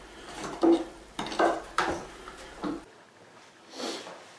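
Repeated strokes of a hand tool working the wood of a guitar neck, smoothing the heel and headstock transitions: about five strokes in the first three seconds, then one quieter stroke about four seconds in.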